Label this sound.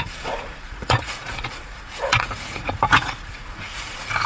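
chopping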